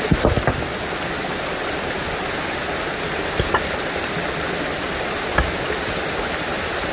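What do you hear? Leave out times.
Rocks knocking together as stones are set by hand into a dry-stone wall.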